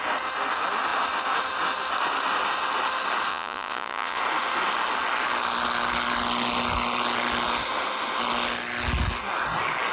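Steady hiss and static from an Eton Elite Traveler portable radio's speaker, tuned to an AM station, with a few low thumps near the end.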